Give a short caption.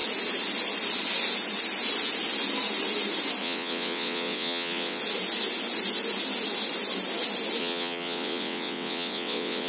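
Paneer tikka skewers sizzling on a hot tawa over a gas burner: a steady hiss that holds the same level throughout.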